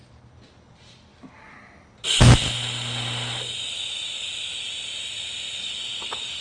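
An electric welding arc strikes about one and a half seconds in with a loud pop, then runs as a steady hiss while a weld is laid on a chopper frame tube.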